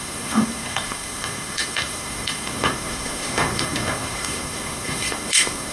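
Hand crimping tool closing on an Anderson Powerpole contact and wire: a scatter of light clicks, then one sharp, loud click near the end.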